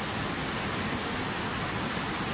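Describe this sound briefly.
Fast-flowing mountain river rushing over rocks, a steady, even rush of white water.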